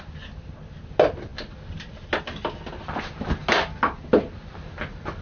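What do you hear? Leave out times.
Scattered knocks and rustles as things are handled and set down on a wooden shelf.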